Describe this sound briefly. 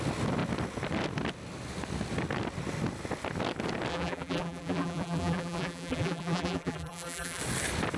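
Wind buffeting the microphone over the rumble of longboard wheels rolling fast on asphalt, gusty and uneven.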